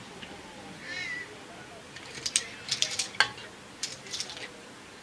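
A few sharp clicks and clatters of tools being handled at a bare cast-iron engine block, including a WD-40 spray can set down on it. About a second in, a short call rises in pitch.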